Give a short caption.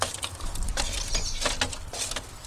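An iron poker knocking and scraping among burning firewood in a wood-fired oven's firebox, giving a run of sharp knocks and clicks.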